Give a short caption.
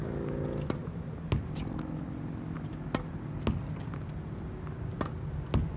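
Tennis ball rallied against a practice backboard.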